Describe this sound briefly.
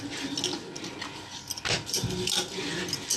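Bangles clinking on a wrist as a wooden rolling pin rolls out paratha dough on a wooden board: irregular sharp little clinks throughout.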